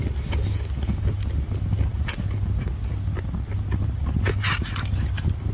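Someone chewing and crunching a crisp grilled rice ball (yaki onigiri), with irregular crunchy clicks that bunch up about two-thirds of the way in and again near the end, over a low steady hum.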